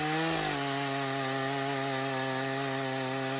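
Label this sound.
chainsaw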